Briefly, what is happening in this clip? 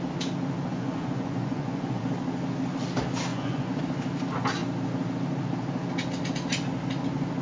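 Kitchen handling sounds: scattered light clicks and knocks of containers and utensils.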